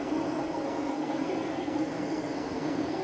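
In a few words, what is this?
gas torch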